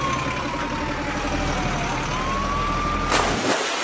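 Heavy truck engine sound running with a whine that slides down in pitch and climbs back up, cut off a little over three seconds in by a sudden loud splash as the toy crane truck drops into muddy water.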